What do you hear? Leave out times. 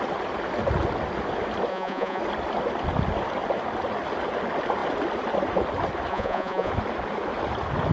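Fast-flowing, muddy stream water rushing steadily through a stone arch culvert and over the rocks at its mouth.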